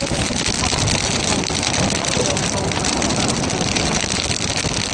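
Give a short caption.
An open fire crackling steadily, with stretches of low rumble and faint voices in the background.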